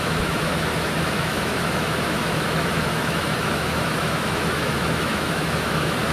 A big fan humming.
air-conditioning, ambiance, ambience, ambient, atmosphere, background, buzz, drone, fan, hum, machine, noise, vent